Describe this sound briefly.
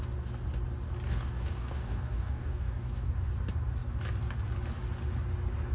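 Hands crumbling, squeezing and patting soft dried gym chalk reforms in loose powder, with scattered soft crunches and crackles, over a steady low background rumble that is louder than the chalk.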